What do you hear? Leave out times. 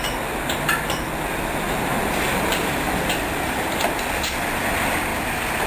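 Irregular metallic clinks and clanks from the coupling gear between a replica steam-style locomotive and its passenger carriage as it is worked by hand, over a steady background hiss.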